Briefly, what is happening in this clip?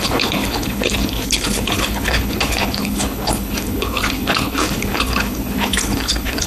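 Close-miked eating.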